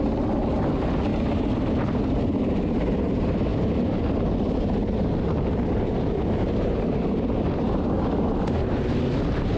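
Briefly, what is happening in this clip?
Helicopter hovering close overhead: a steady, loud rotor and engine roar, with rotor downwash buffeting the microphone.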